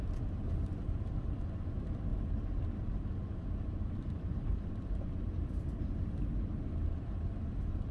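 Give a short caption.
Car driving steadily along a paved road: a constant low rumble of engine and tyre noise.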